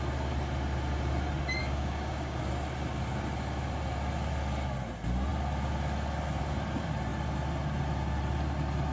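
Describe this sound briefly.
Caterpillar D5K XL crawler bulldozer's four-cylinder diesel engine running steadily under load as it pushes soil and brush, its note dipping briefly now and then.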